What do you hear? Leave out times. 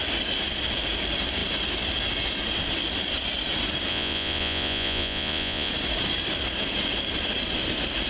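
Loaded freight train's hopper cars rolling past at close range: a steady rumble of wheels on rail, with a constant high-pitched ring over it.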